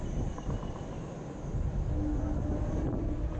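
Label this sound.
pendulum ride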